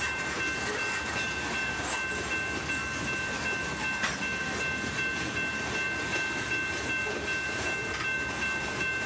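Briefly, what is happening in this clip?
Freight train of covered hopper cars rolling past at a grade crossing: a steady rumble and clatter of wheels on the rails. A steady high-pitched tone runs over it.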